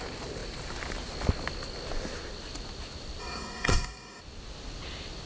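A single shot from a pellet gun about three and a half seconds in: one sharp crack over faint, quiet ambience.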